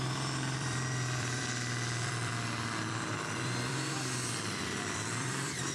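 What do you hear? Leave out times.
Diesel engine of a 3500 kg class pulling tractor running flat out under load during a pull, loud and steady with a slightly wavering note.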